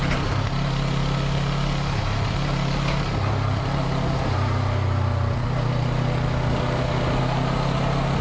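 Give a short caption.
Motorcycle engine running at cruising speed with steady wind and road noise; its pitch drifts gently up and down as the throttle changes.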